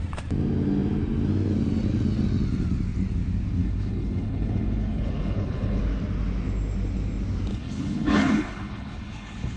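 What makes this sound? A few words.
vehicle engine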